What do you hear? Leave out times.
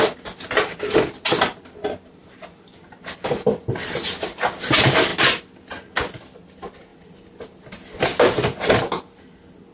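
Kittens batting, clawing and scrambling at an empty cardboard 12-pack box on a tile floor: scratchy rattling and scraping of the cardboard.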